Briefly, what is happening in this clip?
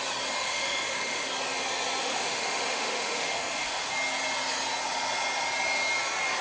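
Handheld hair dryer running steadily with a faint hum, its air blowing wet acrylic paint across a canvas.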